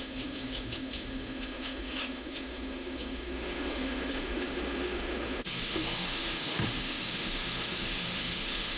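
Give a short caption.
Steady hiss of shop background noise with a few faint clicks and a single knock as a wire wheel is handled at the front hub.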